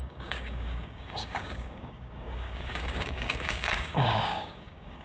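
Scattered crackles and clicks of potting soil and palm roots as an areca palm offshoot is pried and pulled loose from its clump, with one sharp snap about four seconds in. A short vocal sound follows right after the snap.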